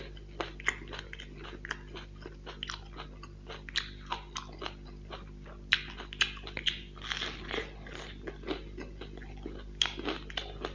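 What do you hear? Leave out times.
Close-miked mouth sounds of eating fried pakoras and samosas dipped in ketchup, with crisp crunching bites and chewing.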